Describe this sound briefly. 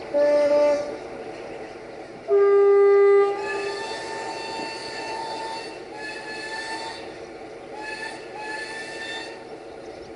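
Air horns of a 060-DA (LDE2100) diesel-electric locomotive under test.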